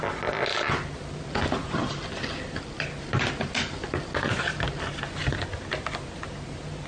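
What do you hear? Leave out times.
Card and paper packaging rustling and scraping as an Apple Watch sport band is pulled out of its folded card tray.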